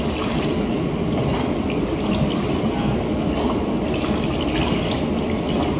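Watery paper pulp poured steadily from a plastic pitcher into a stainless-steel sink, splashing and trickling with many small splashes. It is the vat being filled with pulp for forming a sheet of paper by hand.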